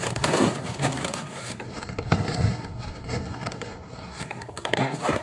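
A cardboard toy box and its inner packaging being pulled apart, bent and torn by hand: an irregular run of rustling, crinkling and knocks. The box is hard to open and gets damaged in the struggle.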